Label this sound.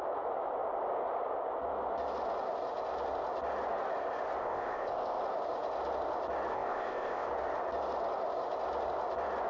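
rushing noise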